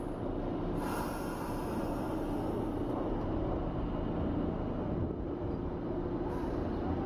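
Vintage R12 New York subway car running through the tunnel, heard from inside the car: a steady rumble of wheels on rail.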